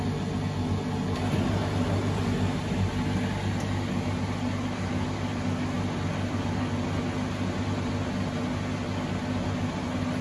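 Bosch WFO2467GB front-loading washing machine running its anti-crease phase at the end of the cycle: the motor turns the drum to tumble the spun laundry without water, with a steady hum.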